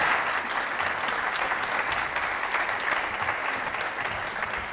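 Audience applauding: dense, steady clapping from a crowd, loud at first and easing slightly over the seconds.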